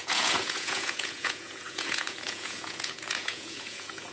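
Plastic bag of granulated sugar crinkling as it is handled and tipped to pour sugar into a pot. The crinkling is densest in the first second, then goes on as scattered crackles.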